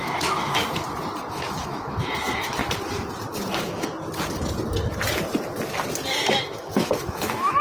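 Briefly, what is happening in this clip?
Latxa sheep shuffling and stepping on straw, earth and stones as they crowd through a pen gate, with faint scattered hoof knocks.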